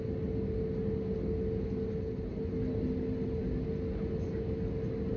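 Cabin noise of an Airbus A320neo taxiing, heard from a seat over the wing: a steady rumble from the idling CFM LEAP-1A engines and air conditioning, with a steady low hum running through it.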